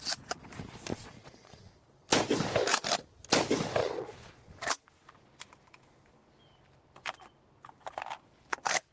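Shotgun firing 3.5-inch lead Gamebore Mammoth Magnum cartridges: two loud shots with a ringing tail, a little over one and a half seconds in and again about a second later, then a sharp crack near the middle. Small metallic clicks of the gun being loaded and handled come before and after.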